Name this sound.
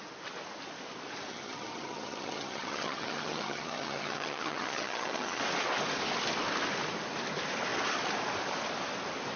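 ocean waves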